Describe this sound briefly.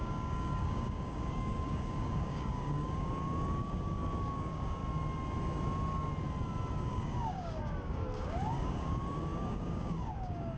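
Electric motor and propeller of an Apprentice S 15e RC trainer plane whining in flight, with wind rushing past.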